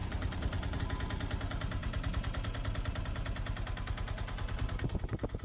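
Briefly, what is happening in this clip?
Piaggio Ape auto-rickshaw's single-cylinder diesel engine running, a rapid, even beat.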